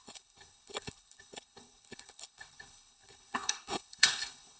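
Irregular small plastic clicks and taps of a SOIC8 test clip being squeezed and worked onto a soldered BIOS chip, a fiddly fit, with the two loudest clicks about three quarters of the way in.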